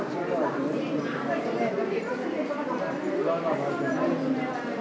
Soundscapes > Urban
Field recording taken in the square of a small mountain village in the Maritime Alps in Italy, at 10 a.m., when the few people present are shopping in the shop and having breakfast at the bar. In the background, the sound of coffee cups and glasses, people talking, the trickling of a fountain, birds (Italian sparrows, swallows) and the slow flow of quiet life.